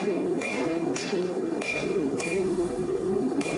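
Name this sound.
hammer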